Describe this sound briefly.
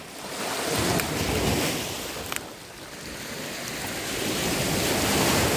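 Small sea waves breaking and washing up onto the beach.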